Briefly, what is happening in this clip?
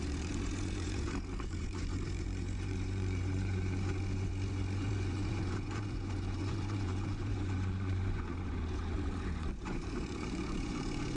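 Briggs & Stratton LO206 single-cylinder four-stroke kart engine heard onboard.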